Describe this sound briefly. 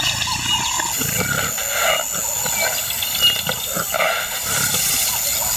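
Lioness growling over a fresh kill in a series of short, uneven, rough growls.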